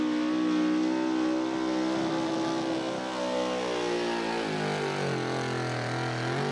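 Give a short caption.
Outlaw 4x4 Dodge Ram pulling truck's engine running hard at high revs under load as it drags a weight-transfer sled.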